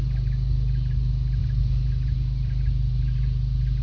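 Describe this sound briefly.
Outdoor ambience: many short repeated chirps and a thin, steady high insect buzz over a loud, steady low drone.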